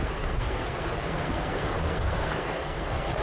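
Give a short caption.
Sea waves washing and sloshing among the concrete tetrapods of a breakwater, a steady rushing with wind rumbling on the microphone.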